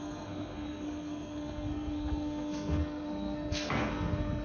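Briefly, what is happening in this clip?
PUR laminating machine running with a steady hum as a panel feeds under its pressure roller. Three short knocks sound over the hum.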